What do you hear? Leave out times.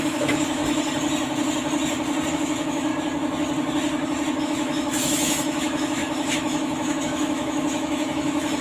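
Compressed-air paint spray gun hissing in several bursts as clear coat is sprayed onto a car's body panels, over a steady machine hum.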